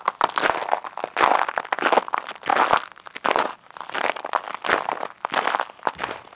Sound effects > Human sounds and actions
Frozen snow walk
Sounds of walking on frozen snow Zoom H2E